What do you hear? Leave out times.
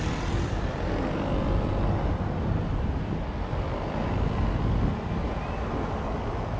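Outdoor ambient noise: a steady low rumble throughout.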